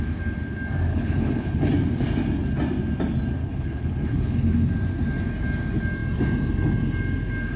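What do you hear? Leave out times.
Freight train cars rolling past with a steady low rumble and irregular wheel clacks and knocks.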